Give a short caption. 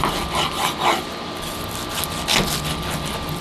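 A knife sawing through smoked picanha.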